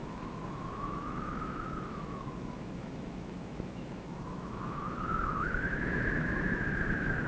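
A faint single whistle-like tone over low background hiss. It glides slowly up and back down in pitch, then rises again about halfway through and sags slowly near the end.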